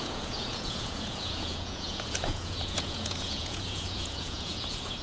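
Steady outdoor background noise: an even hiss with a low hum under it and a few faint ticks.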